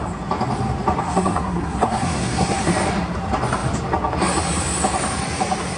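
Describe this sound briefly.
Mirage volcano eruption show: a loud, steady, rumbling wash of the gas fire jets and water fountains, mixed with the show's amplified soundtrack holding sustained tones.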